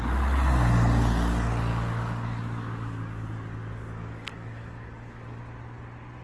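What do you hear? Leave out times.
Road traffic: cars and trucks passing one after another on a road at a railroad crossing.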